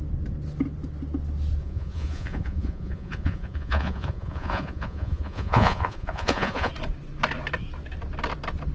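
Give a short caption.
Plastic clicks and knocks of a blue water-filter housing and its cartridge being handled and screwed together, over a steady low hum.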